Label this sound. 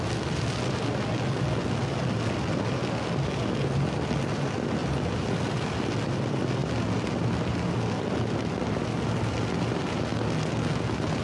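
fireworks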